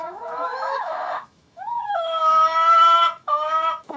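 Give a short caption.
Chickens calling and clucking.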